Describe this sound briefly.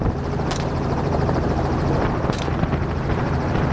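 Helicopter running steadily with a fast rotor chop.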